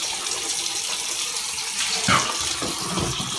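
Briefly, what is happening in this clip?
Bathroom sink faucet running water as a man bends to the tap to rinse his mouth.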